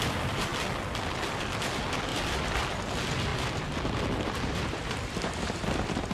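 A multi-storey brick building collapsing in a controlled implosion: a loud, continuous rumble of falling masonry, with sharp cracks mixed in.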